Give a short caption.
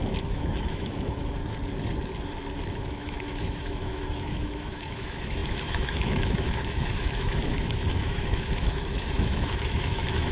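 Wind buffeting the microphone of a camera riding on a moving mountain bike, mixed with tyre rumble on an unpaved rail trail.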